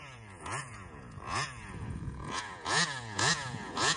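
Taylor 35cc reed-valve two-stroke engine in an RC car, its throttle blipped about six times in quick rising and falling revs, sinking low in between. It won't idle, which the owner puts down to a faulty carburetor.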